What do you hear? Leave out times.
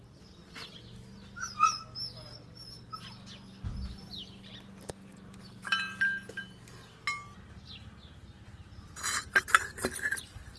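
Rusty old garden bell, a cluster of small metal bells hanging from a domed cap, clinking and ringing briefly as it is lifted and handled.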